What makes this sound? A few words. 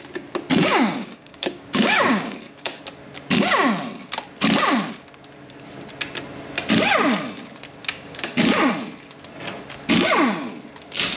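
air ratchet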